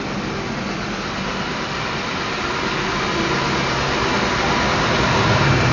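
Ecovacs Deebot T9 robot vacuum running its cleaning pass: a steady whir of its suction fan and brushes, slowly getting louder.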